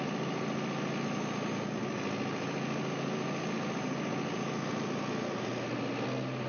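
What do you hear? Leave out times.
Heavy diesel engine running steadily.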